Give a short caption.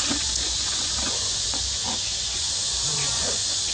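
Outdoor forest ambience: a steady high hiss, typical of an insect chorus.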